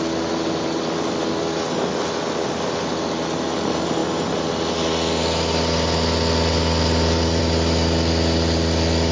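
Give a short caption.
Single-engine Cessna's piston engine and propeller running steadily in cruise flight, heard from inside the cockpit.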